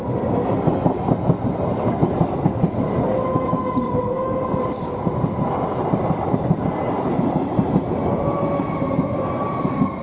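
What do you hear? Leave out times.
Indian Railways EMU suburban train passing close on its rails: wheels rumbling and clattering.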